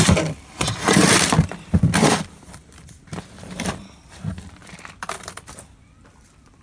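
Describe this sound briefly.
Shovel scooping and scraping into loose dirt, with the gritty rasp of soil sliding off the blade.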